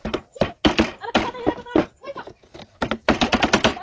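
Hammer striking a chisel into a wooden window frame to chop out a slot: separate sharp taps, then a quick run of light taps about three seconds in.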